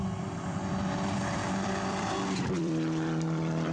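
Rally car at full speed on a dirt road, its engine getting louder as it approaches, then dropping sharply in pitch as it passes close by, with the hiss of its tyres on the loose surface.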